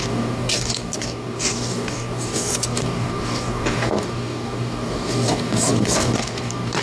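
Trading cards and a clear plastic card holder handled on a table: a scatter of light taps, slides and rustles, with a louder clatter near the end, over a faint steady hum.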